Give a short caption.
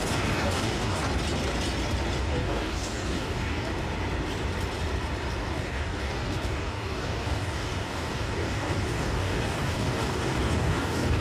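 A train running on the rails: a steady, loud rumble of wheels on track.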